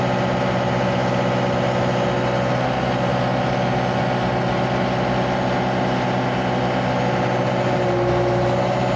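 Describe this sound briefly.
Bobcat S250 skid steer's diesel engine running steadily while the loader arms lift the bucket.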